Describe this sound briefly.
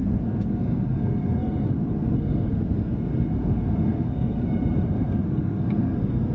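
Cabin noise of a Boeing 767-300 in flight: a loud, steady low rumble of the engines and airflow, with several thin, steady whining tones from the engines above it.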